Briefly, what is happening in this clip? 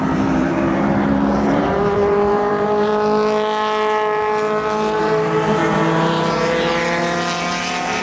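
Small race-car engines under hard acceleration, their pitch climbing steadily through each gear and dropping sharply at the gear changes, several times over.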